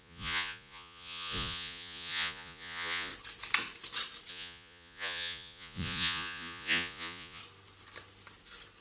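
A deck of cards being shuffled and handled by hand: irregular swishes with a few sharper snaps, the clearest about a half, one and a half and six seconds in.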